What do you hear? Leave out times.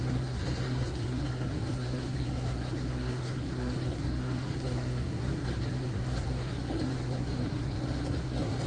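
Tractor engine running steadily under PTO load, driving a New Holland small square baler with a bale thrower. A loud, even hum that holds the same pitch throughout.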